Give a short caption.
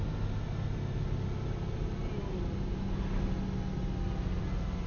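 Steady drone of a coach's engine and road noise, heard inside the cabin at highway speed.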